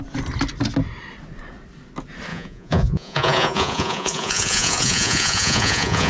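Dry muesli poured from a plastic bag into a stainless steel bowl, a dense rattle of clusters hitting metal that starts about three seconds in. Before it come light rustling and small knocks from rummaging in a cooler, and a single sharp knock about two and a half seconds in.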